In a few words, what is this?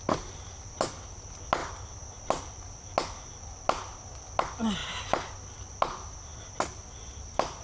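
knife chopping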